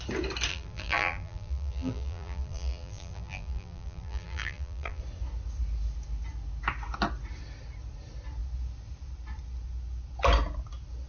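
Scattered small clicks and taps of hands handling things around a metal muffin tin, and about ten and a half seconds in one short sharp knock, the loudest sound, as a blob of slime is set down into one of the tin's cups.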